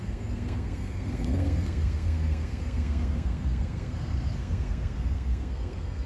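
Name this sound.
car engine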